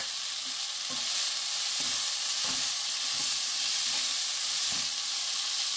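Bellflower root strips sizzling in a nonstick pan while being tossed with two wooden spoons: a steady high hiss with soft, irregular scrapes and knocks of the spoons. A sharp tap of a spoon on the pan comes just after the start.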